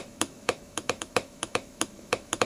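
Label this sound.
clicks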